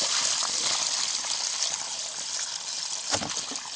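Water gushing steadily out of a tipped plastic bucket and splashing onto the ice, with one dull knock a little past three seconds in.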